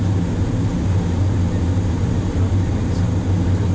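Steady flight-deck noise of a Boeing 737-800 on approach: a low, even hum with a rush of air, the engines at minimum thrust.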